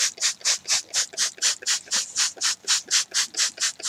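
Trigger spray bottle of plain water spritzing rapidly and steadily, about four sprays a second, wetting down a curly human-hair wig.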